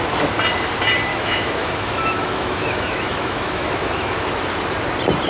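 Outdoor ambience at a wooden pigeon loft: a steady noise bed with a few faint bird chirps, and one sharp knock about five seconds in.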